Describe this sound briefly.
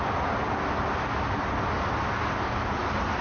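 Jet engine noise from an Airbus A380 on the ground.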